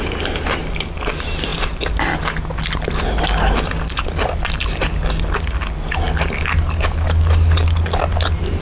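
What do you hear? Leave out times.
Close-miked crunching and chewing of crispy food, with many sharp bites throughout.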